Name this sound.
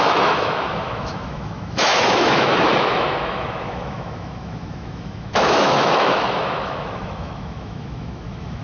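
shotgun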